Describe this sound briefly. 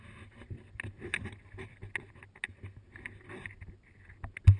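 Water splashing against the hull of a drifting jet ski, with wind on the microphone.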